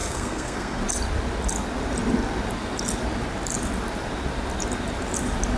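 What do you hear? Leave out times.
Close-miked eating sounds: scattered wet clicks and squishes of chewing and of fingers mixing rice and curry on a plate, over a steady background noise.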